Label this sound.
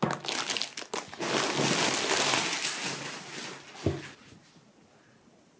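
packaging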